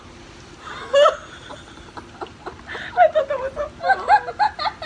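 Young women laughing and giggling in short broken bursts through the second half, after one short loud vocal outburst about a second in.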